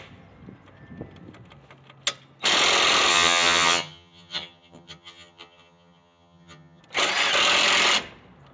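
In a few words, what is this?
impact wrench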